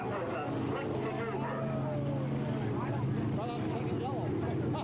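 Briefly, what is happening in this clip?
A pack of dirt-track sport modified race cars running at race speed, many engines overlapping, their pitch rising and falling again and again as the cars lift and get back on the throttle through the turns and pass by.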